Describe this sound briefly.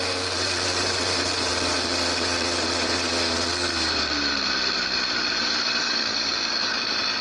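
The bike's motor running steadily at cruising speed.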